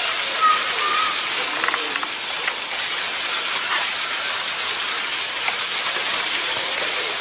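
Steady outdoor background hiss, with a few faint clicks and a brief faint high chirp about half a second in.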